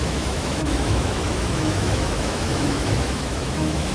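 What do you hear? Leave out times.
Mountain river rapids rushing over boulders close by: a steady, loud roar of whitewater.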